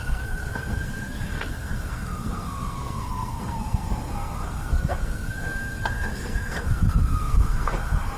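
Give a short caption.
Metal clanks and knocks from hand tools on steel tractor-seat mounting parts, one of them ringing briefly, over a steady low hum.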